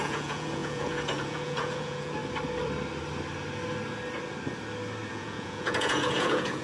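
Crawler crane working as a dragline, its diesel engine and winches running steadily, with a louder burst of clanking and rattling about six seconds in as the bucket and its chains swing.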